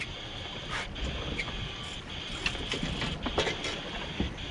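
Twin outboard motors on a small fishing boat running steadily at low speed, with water and wind noise and a few short sharp clicks and knocks of gear being handled.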